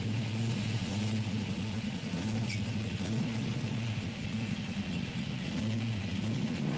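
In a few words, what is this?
car engine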